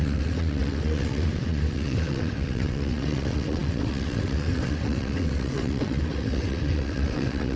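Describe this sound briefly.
Freight cars of a CSX mixed manifest train rolling past: a steady, loud rumble of steel wheels on the rails.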